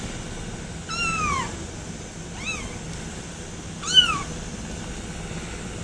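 A cat meowing three times: faint, short, high-pitched meows about a second and a half apart, the last the loudest.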